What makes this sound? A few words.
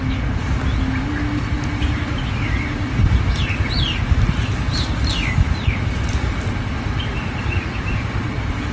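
bird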